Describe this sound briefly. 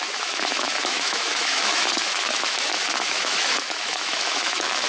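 Rain falling steadily on forest foliage: a dense, even patter of drops striking wet leaves and branches.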